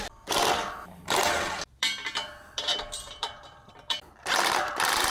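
Cordless impact wrench driving the bolts of an aerator's three-point hitch mast: several short bursts in the first half, then one longer run near the end.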